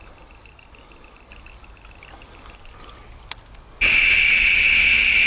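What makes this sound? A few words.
cicada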